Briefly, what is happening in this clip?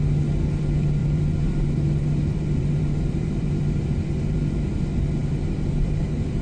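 Jet airliner cabin noise while taxiing: the engines running at low power as a steady rumble with a constant low drone.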